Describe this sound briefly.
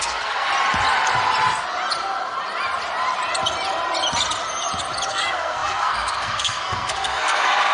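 Basketball game sound in an arena: a ball dribbling and knocking on the hardwood court throughout, under a constant murmur of the crowd.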